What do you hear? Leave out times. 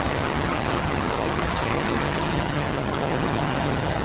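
Fast river current rushing and splashing around an inflatable drift raft and its trailing oar blade, with wind buffeting the microphone.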